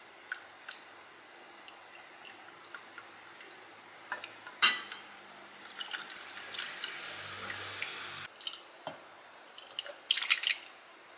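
Wooden chopsticks stirring miso paste into the soup in a metal ladle, with soft sloshing of liquid and scattered light taps of chopsticks and ladle against a stainless steel pot. There is a louder knock about four and a half seconds in and a quick cluster of clinks near the end.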